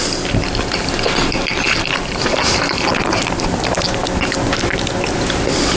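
A person chewing a mouthful of Chicago-style hot dog and bun, with many small, irregular mouth clicks.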